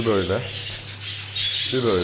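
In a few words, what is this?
budgerigar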